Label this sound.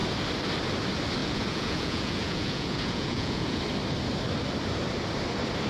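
ocean surf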